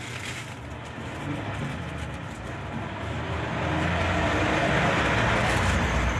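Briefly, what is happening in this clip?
Plastic bags and packaged goods rustling and knocking as stock is handled on the shelves.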